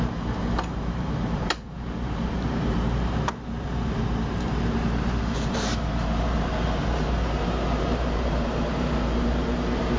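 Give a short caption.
Steady hum of air-conditioning machinery.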